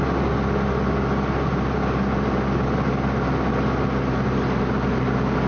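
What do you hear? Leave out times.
A small airplane's engine and propeller droning steadily, heard from inside the cabin during a night landing approach.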